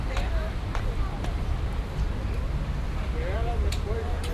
Sao Paulo, Praca da Liberdade